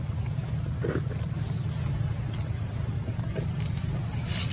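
Steady low rumble, with a few faint short higher sounds over it.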